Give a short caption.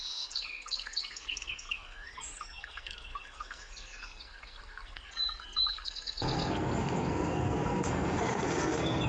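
Hands handling a plastic pull-string vegetable chopper, with plastic knocks and rasps as the lid is fitted and the cord pulled.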